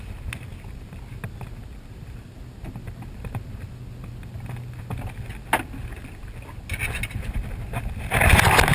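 A low steady rumble with a few faint clicks, then a loud flurry of splashing and knocking about a second before the end, as a hooked catfish is brought up beside a small boat.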